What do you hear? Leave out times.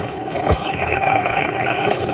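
Small electric motor of a battery-powered toy train engine whirring steadily as its wheels turn, with a few sharp plastic knocks.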